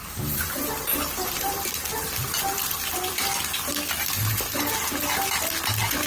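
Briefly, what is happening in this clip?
A raw egg frying in oil on a small iron griddle plate, sizzling with a steady crackle.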